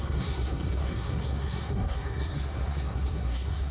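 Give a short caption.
Outdoor ambience with birds calling, among them a short rising chirp and, later, a quick run of repeated short calls, over a low steady rumble with scattered sharp clicks.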